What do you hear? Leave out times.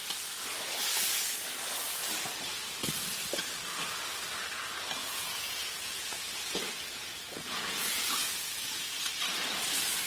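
Fish pieces sizzling as they fry in oil in a large metal wok, the hiss swelling and easing several times. A steel spatula scrapes and clicks against the pan now and then.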